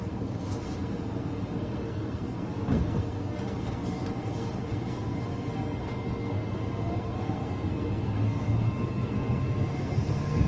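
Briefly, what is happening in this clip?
Meitetsu 3500 series car 3558, a test car for new traction motors, accelerating away from a station: its Toyo Denki IGBT VVVF inverter and traction motors whine, rising in pitch as speed builds, over growing wheel-on-rail rumble.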